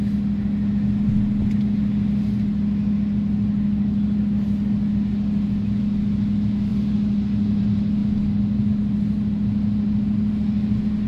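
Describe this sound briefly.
A vehicle's engine and drivetrain running at a steady drone, heard inside the cabin while driving over beach sand, with a strong constant low hum.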